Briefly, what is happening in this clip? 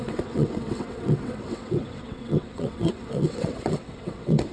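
A litter of young piglets grunting softly in many short, low grunts, overlapping into a low buzzy chatter as they nuzzle about.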